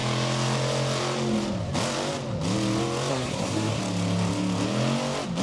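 Hot Tamale monster truck's engine running hard at high revs as it races. The pitch dips briefly about one and a half seconds in and settles lower a little past halfway. Near the end come a few quick lifts and stabs of the throttle.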